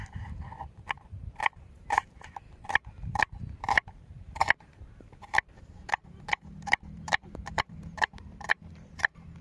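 Kitchen knife slicing a red onion on a wooden chopping board: a run of sharp chops, roughly one to two a second and unevenly spaced, each one the blade going through the onion and knocking on the board.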